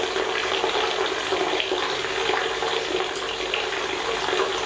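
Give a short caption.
Steady underwater water noise: an even hiss that holds without a break.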